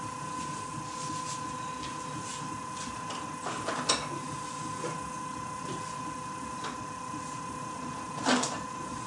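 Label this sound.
potter's wheel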